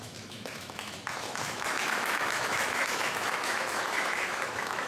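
Audience applauding, growing louder about a second in and easing off near the end.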